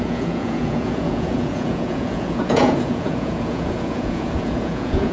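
Hot grease sizzling and crackling steadily in a frying pan, over a low steady hum. There is a brief louder sound just after the start and another about two and a half seconds in.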